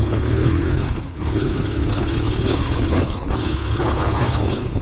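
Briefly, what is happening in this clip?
TVS Apache RTR 180 motorcycle's single-cylinder engine pulling through the gears, its pitch rising and dropping several times as the rider shifts.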